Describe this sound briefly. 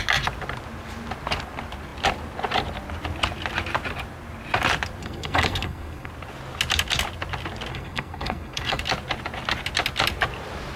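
Irregular sharp plastic clicks and taps as tools and gloved fingers work the parts inside an open Dell Alienware 15 R3 laptop's chassis.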